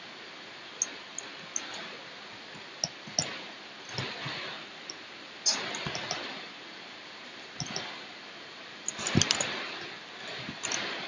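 Scattered sharp clicks in loose clusters, some trailing into a short scratchy rub, from computer input (mouse, keys and pen tablet) while working in Photoshop, over a faint steady hiss.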